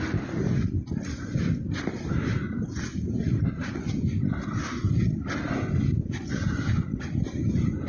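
Footsteps crunching through deep snow at a steady walking pace, about one step a second, with the walker breathing hard.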